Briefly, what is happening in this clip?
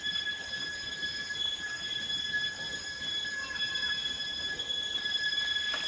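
A steady high-pitched whine held at one pitch with overtones, unchanging throughout, with faint soft ticks and rustles beneath.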